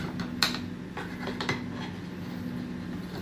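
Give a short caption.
A large kitchen knife cutting an omelette on a ceramic plate: irregular sharp clicks and taps of the blade striking the plate, over a steady low hum.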